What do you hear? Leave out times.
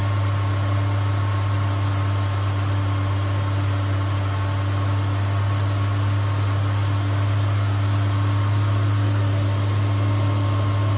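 CX4040 sapphire wafer-slicing saw running steadily under coolant spray: a loud, steady low hum with fainter higher tones and spray hiss.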